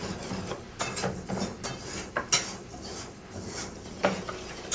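A whisk mixing pancake batter in a stainless steel bowl, clinking and scraping against the metal in irregular strokes, with knife taps on a cutting board among them.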